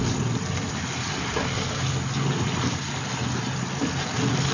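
Chicken in a milk sauce simmering in a frying pan, a faint steady bubbling and sizzling as a wooden spoon stirs it.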